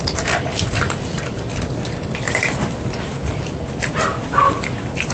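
Cats eating from their bowls: quiet chewing and crunching of dry cat food, with scattered short clicks.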